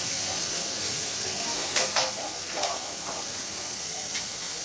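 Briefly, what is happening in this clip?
Food sizzling on a hot teppanyaki griddle, a steady hiss as steam rises off the plate.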